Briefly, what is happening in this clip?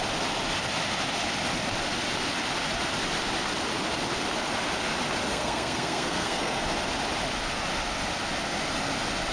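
Sea surf.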